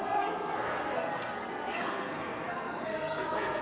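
Indistinct chatter of many overlapping voices in a large, crowded hall, with no single voice standing out.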